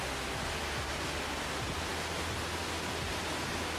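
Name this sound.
waterfall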